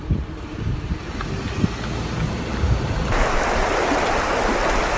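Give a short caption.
Low rumble of a slow-moving car, with a few soft thumps.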